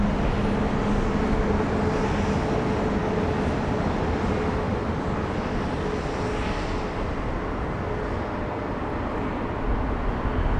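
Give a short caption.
A British Airways Airbus A380's Rolls-Royce Trent 900 engines running as it taxis.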